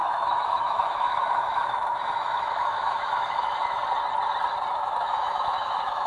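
Sound-fitted 00 gauge BR blue diesel locomotive model running toward the platform, its sound decoder playing a diesel engine drone through the model's small speaker. The drone is steady and thin with little bass, and grows slightly louder as the locomotive approaches.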